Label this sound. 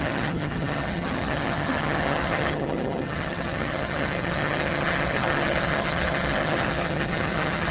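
tractor engine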